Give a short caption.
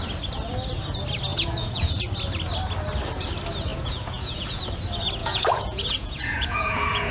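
A group of Pekin ducklings peeping continuously, many rapid high chirps overlapping.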